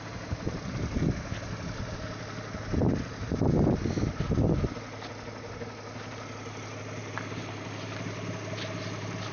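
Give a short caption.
Opel Omega B engine idling steadily, its exhaust faulty.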